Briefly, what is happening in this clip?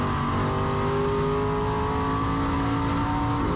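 Dirt semi late model race car's V8 engine running hard at racing speed.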